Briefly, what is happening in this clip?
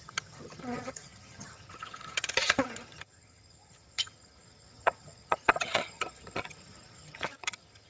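Spoons, glasses and utensils clinking and tapping against metal trays and plates in a string of short, sharp clicks, over a steady high insect drone.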